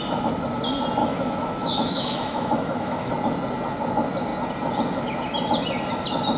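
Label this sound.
birds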